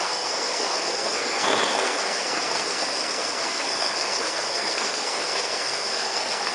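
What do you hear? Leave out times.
Steady rushing of churned water and jet wash behind a slow-moving Sea-Doo GTX personal watercraft.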